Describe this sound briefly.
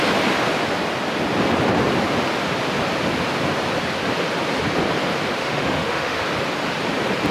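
Strong, unceasing wind rushing across the microphone, with the wash of waves on a choppy sea, swelling and easing in gusts.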